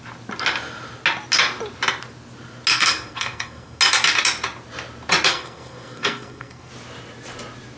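Metal clinking and clanking from handling a bicycle's rear wheel, cassette and chain: irregular sharp knocks with a short ring, several close together in the middle of the stretch.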